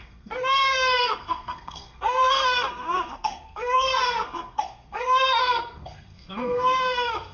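One-week-old newborn crying in a run of short high-pitched wails, roughly one a second, upset at his first bath.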